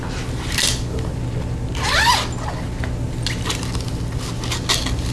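A padded nylon equipment bag being handled: a sharp click about half a second in, then a short zipper pull about one and a half seconds in, followed by a few light ticks as the lid flap is lifted.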